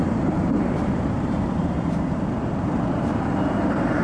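City road traffic heard from a two-wheeler being ridden through it: a steady mix of the bike's running engine, tyre and road noise, and surrounding cars.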